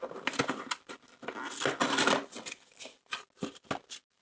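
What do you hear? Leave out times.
Foil wrapper of a Kinder Surprise egg being torn and crinkled off, in irregular crackly bursts with several sharp clicks and snaps in between.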